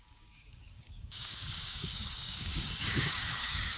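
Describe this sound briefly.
Masala-coated fish steaks sizzling on a hot iron griddle.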